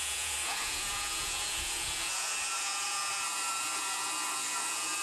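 DeWalt cordless circular saw running steadily as it cuts through a plywood sheet, a continuous high whine of the blade in the wood.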